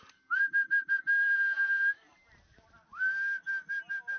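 A person whistling a steady high note into an amateur radio transceiver's microphone, the usual way to drive an SSB transmitter for a power-output check. There are two whistles, about half a second in and about three seconds in. Each slides up into the note, breaks a few times, then holds.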